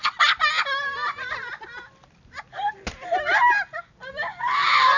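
Women laughing and squealing in high, wavering voices, with one sharp slap about three seconds in and a loud burst of shrieking laughter near the end.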